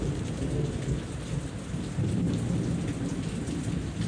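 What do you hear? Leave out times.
Steady rain falling and dripping off a house.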